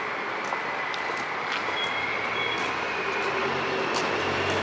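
Steady street traffic noise from cars and buses on the road alongside, with a vehicle engine's low hum building near the end.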